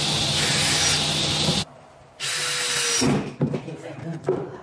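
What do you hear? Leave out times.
Cordless drill driving screws to fix a metal drawer slide inside a wooden cabinet.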